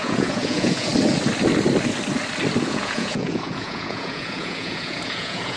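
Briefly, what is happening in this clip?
Wind buffeting the microphone over the noise of road traffic.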